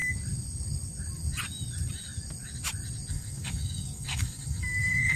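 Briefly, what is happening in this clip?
Outdoor nest-side ambience.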